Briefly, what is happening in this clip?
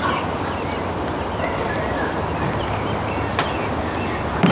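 Back-yard ambience: faint bird chirps over a steady background hum.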